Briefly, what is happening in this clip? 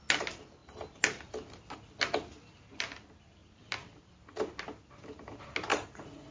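Sharp clicks and knocks from the key and ignition switch of a Honda Beat scooter, about ten of them at irregular intervals.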